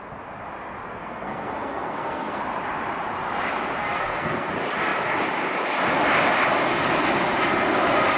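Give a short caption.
British Airways Boeing 787 Dreamliner with its Rolls-Royce Trent 1000 turbofans passing low overhead on landing approach, gear down.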